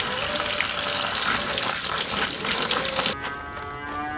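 Tap water running hard into a plastic colander while hands rinse and rub chilies, shallots and tomatoes in it. It cuts off suddenly about three seconds in.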